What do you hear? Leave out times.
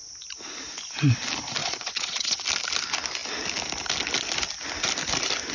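A tired man breathing hard.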